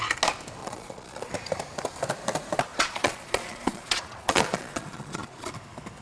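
Skateboard rolling on concrete with a quick, irregular run of sharp clacks and knocks from the board, loudest about four seconds in and thinning toward the end.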